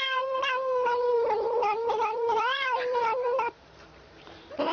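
A cat giving a long, wavering, wailing cry, about three and a half seconds, while drinking milk from a bottle, with a second cry starting near the end.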